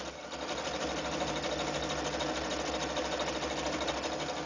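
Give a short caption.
Janome New Home 552 electric sewing machine stitching a zigzag seam through fabric, the motor and needle mechanism running steadily.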